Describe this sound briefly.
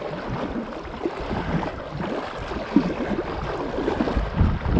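Small lake waves lapping and sloshing right at the microphone at the water's edge, coming in irregular surges.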